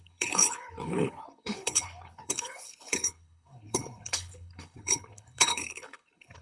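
Metal fork clinking and scraping against a ceramic plate: a string of short, irregular sharp clinks.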